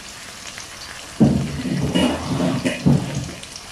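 Chilli paste sizzling quietly in an aluminium wok. From about one and a half seconds in to about three and a half seconds, a much louder low pitched sound rises over it, breaking off briefly once near the three-second mark.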